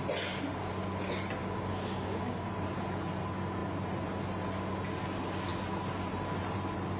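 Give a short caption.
Steady low hum and hiss.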